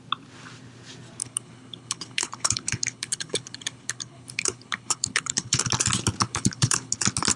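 Typing on a computer keyboard: a run of quick key clicks that grows denser over the last few seconds, after a single faint click about a third of a second in.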